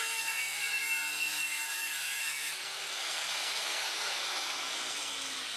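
Electric angle grinder running against the sheet-metal fuel tank of an Allis-Chalmers 310 garden tractor, scrubbing off paint and rust already loosened by electrolysis. A steady, harsh grinding with a whine whose pitch shifts about halfway through.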